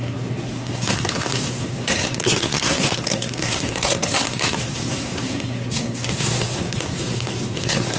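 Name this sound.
plastic packaging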